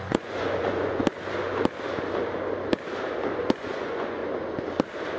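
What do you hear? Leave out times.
Aerial fireworks display.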